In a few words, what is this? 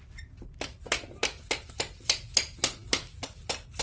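pin punch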